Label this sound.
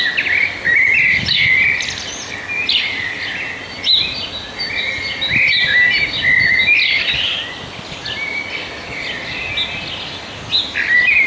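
songbird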